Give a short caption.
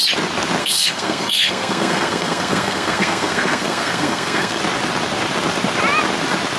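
Baby macaque screaming in fear.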